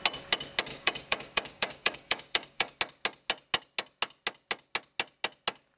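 A metal tool hammering on a steel pry bar wedged into a car door's edge: rapid, even metal-on-metal strikes, about four a second, that stop abruptly about five and a half seconds in. The bar is being driven in to force open a stuck, latched door.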